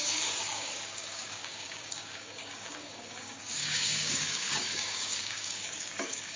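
Spice-marinated fish slices hitting hot oil in a kadai and sizzling, a sudden loud hiss as the first piece goes in, then a second about three and a half seconds in as another piece is added, each slowly settling.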